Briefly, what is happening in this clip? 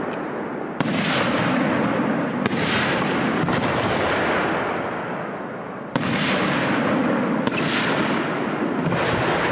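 Fireworks display.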